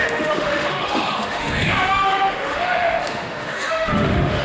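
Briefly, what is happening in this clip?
A basketball being dribbled on a hardwood gym floor, with a low murmur of crowd voices in a large hall.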